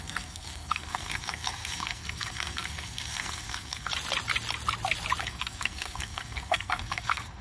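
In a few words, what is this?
whisking eggs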